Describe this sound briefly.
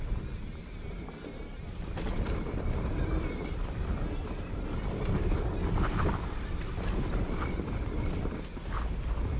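Mountain bike descending a dirt singletrack at speed: tyres rolling over dirt and rocks with rattles and knocks from the bike, under wind buffeting the microphone.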